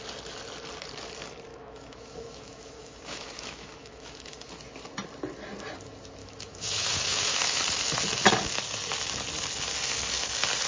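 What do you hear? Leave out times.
Sakura shrimp and cut scallions going into hot oil in a nonstick frying pan.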